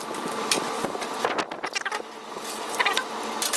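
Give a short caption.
Scattered clicks, knocks and rustles of handling: a cordless impact driver and a loose panel from the condenser being set down and a tool bag handled.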